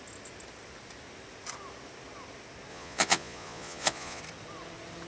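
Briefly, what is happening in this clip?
Distant electric-locomotive-hauled train approaching.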